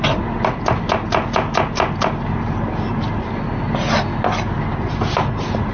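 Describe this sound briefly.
Chef's knife slicing onions on a plastic cutting board.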